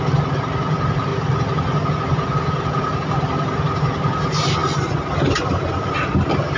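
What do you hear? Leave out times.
A vehicle engine running steadily with a low hum.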